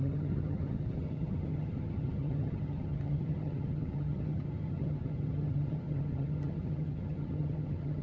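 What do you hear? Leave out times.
Steady low rumble of jet engines and rushing air as heard inside an airliner cabin in flight, with faint steady whining tones above it and no change in pitch.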